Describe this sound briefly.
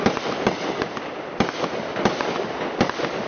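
Consumer firework cakes (multi-shot aerial repeaters) firing.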